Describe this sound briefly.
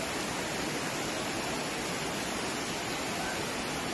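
Heavy storm rain pouring down: a steady, unbroken hiss of downpour and running water.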